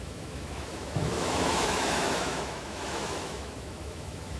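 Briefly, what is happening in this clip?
A snowboard sliding and scraping across the moving carpet of an indoor revolving ski slope, the noise swelling and fading with each turn, over a low steady hum.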